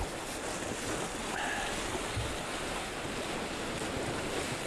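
Sea washing against the rocks with wind, a steady rushing noise.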